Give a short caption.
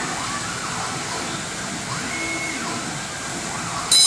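Stepper-driven axes of a CNC router moving the spindle head along the gantry, with a whine that rises and falls in pitch as it speeds up and slows, over steady workshop noise.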